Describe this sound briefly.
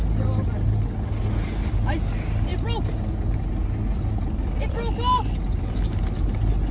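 A boat's engine running with a steady low hum, with faint voices over it.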